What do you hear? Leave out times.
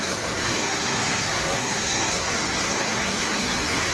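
Compressor-driven borewell drilling rig running at full work: a loud, unchanging drone of engine and rushing air.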